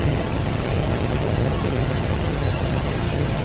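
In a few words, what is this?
waterfall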